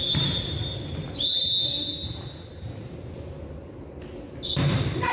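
Basketball game in a gym: thuds of the ball bouncing about half a second in and again near the end, with a long, high-pitched squeal about one and a half seconds in.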